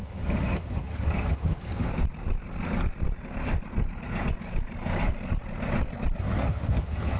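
Wind buffeting the phone's microphone in uneven gusts of low rumble, over a steady high-pitched hiss.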